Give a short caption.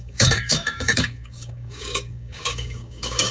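Kitchenware clinking against a stainless steel mixing bowl as kaong is tipped in from its jar.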